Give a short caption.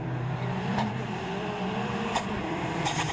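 Fiat Uno Abarth slalom car's engine revving up and falling back again and again as it weaves through cone chicanes, growing louder as it approaches, with a few sharp cracks.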